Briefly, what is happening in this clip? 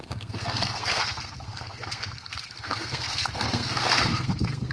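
Muddy canal water splashing and sloshing as a long stick is swept and churned through it by someone wading.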